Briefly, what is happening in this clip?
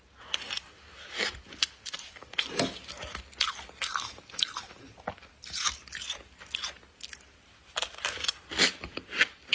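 Freezer frost being bitten and chewed.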